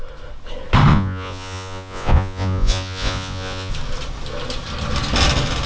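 Two knocks about a second apart, then steady rustling and scuffing close to the microphone of a handheld camera being jostled.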